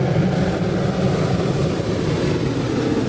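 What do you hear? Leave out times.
Steam locomotive hauling a freight train, approaching and growing steadily louder.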